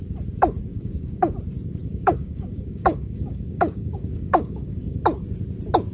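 Watercock calling: a regular series of short hollow notes, each falling in pitch, about one every three-quarters of a second, with faint high ticking behind them.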